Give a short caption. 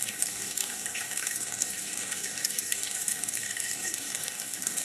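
Aquarium water bubbling and trickling: a steady stream of air bubbles fizzing at the surface with fine crackles, and a low hum that swells briefly a couple of times.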